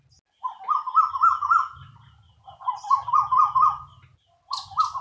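A bird-like warbling call, repeated three times. Each call lasts about a second and a half and wobbles quickly up and down in pitch.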